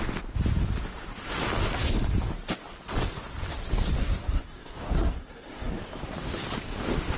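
Nylon sleeping bag rustling and swishing as it is handled and stuffed into a tent, in irregular swells with several low bumps; wind buffets the microphone.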